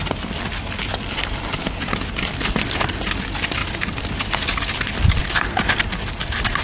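Animals walking on a frozen pond: scattered light clicks and taps of feet on ice and crusted snow, over a faint steady hiss. There is a dull thump about five seconds in and a sharp click just after it.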